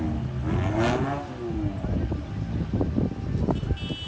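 Maruti Suzuki Gypsy engines running as the 4x4s pull slowly across a dirt lot. A man's raised voice calls out over them in the first second or so.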